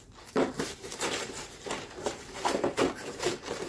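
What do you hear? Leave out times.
Plastic blister packaging and its cardboard backing being picked at and pulled apart by hand: irregular crinkles and small clicks.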